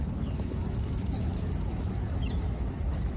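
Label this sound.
tram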